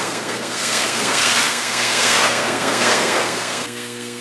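A large white sheet rustling in several swelling waves as it is pulled and gathered off a table. About four seconds in the rustling stops suddenly, leaving a steady electrical hum.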